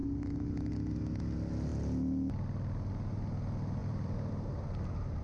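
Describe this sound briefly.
Harley-Davidson CVO Road Glide ST's V-twin engine, heard from the moving bike, pulling up in pitch under acceleration.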